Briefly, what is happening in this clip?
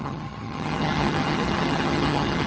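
Three-cylinder Detroit Diesel engine running steadily to power a circular sawmill, a constant hum with several steady tones.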